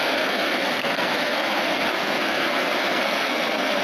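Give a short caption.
River water pouring over a dam spillway: a steady, unbroken rush of whitewater.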